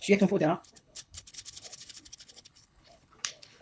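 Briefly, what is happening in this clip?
Spices being shaken from small jars onto raw ground meat in a glass bowl: light clicks and taps.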